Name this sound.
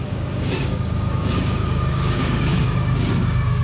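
freight train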